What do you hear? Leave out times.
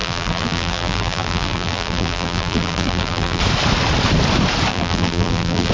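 Wind buffeting the microphone and water rushing and splashing along the hull of a Hobie Tandem Island sailing trimaran moving at speed.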